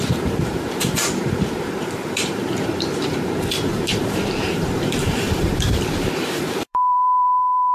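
Close-up eating sounds of a person eating tacos: chewing, lip smacks and finger-licking, a string of small clicks over a low hiss. About six and a half seconds in these cut off and a steady high test-tone beep begins, the tone that goes with a colour-bars screen.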